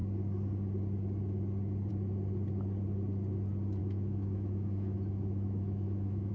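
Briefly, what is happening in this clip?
Steady, loud engine drone inside an airliner cabin in flight, a constant low hum with no change in pitch.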